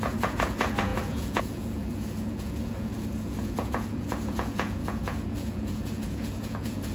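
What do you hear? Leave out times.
Diced pizza toppings being scattered and pressed by hand onto dough in a metal baking tray: a patter of small taps over a steady machine hum.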